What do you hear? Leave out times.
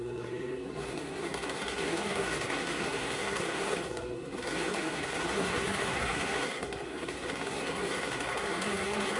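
Industrial sewing machine stitching a seam in two runs.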